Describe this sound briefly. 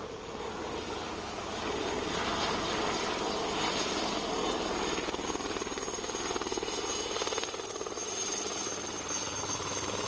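Small helicopter flying close by with an underslung fertiliser bucket: steady engine and rotor noise with a thin high whine running through it.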